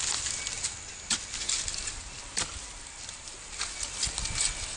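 A metal bar digging into hard, dry clay soil: a few scattered sharp strikes and scrapes as it jabs and pries at the earth, the loudest about two and a half seconds in.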